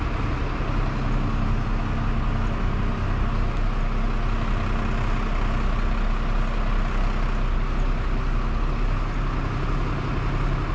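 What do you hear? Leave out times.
Crane truck's engine running steadily, powering its hydraulic crane.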